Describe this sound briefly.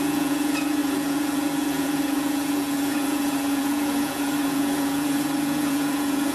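Thomas Super Trad 350 DG semi-automatic band saw running, a steady machine hum with a strong low tone under a broad hiss.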